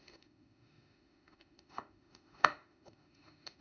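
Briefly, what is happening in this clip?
Slime being squeezed and stretched by hand, giving irregular sticky clicks and pops.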